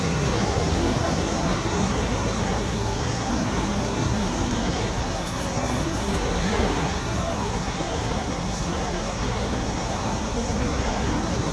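City street traffic: cars and buses passing and idling at a busy intersection, a loud, steady wash of road noise with a faint low engine hum at times.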